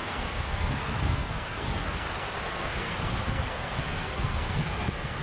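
Four-person raft rushing down the enclosed tube of a ProSlide TornadoWave water slide: a steady rush of sliding water with a low rumble from the raft on the tube walls.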